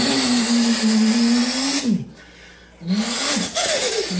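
A man imitating a Toyota Supra's engine by mouth: a buzzing engine note held for about two seconds, then a short break, a quick rise and drop in pitch like a rev between shifts, and another held note near the end, with a breathy hiss over it.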